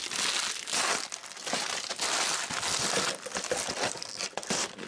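Plastic trading-card wrapping crinkling and tearing as it is handled, an uneven run of crackles and small snaps.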